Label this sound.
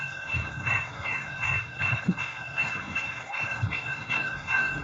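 crossing bell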